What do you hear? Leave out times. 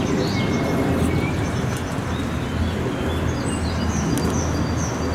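Small songbirds chirping and singing in short repeated phrases over a steady low rumble of city traffic.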